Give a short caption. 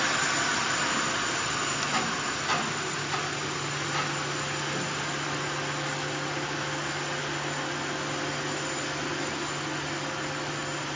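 Heavy diesel truck-trailer's engine pulling under load up a steep grade, a steady drone with a constant low hum.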